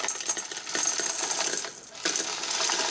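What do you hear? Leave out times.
Small stone beads poured from a folded paper into a small glass vase, a dense rattling clatter of beads hitting glass and each other.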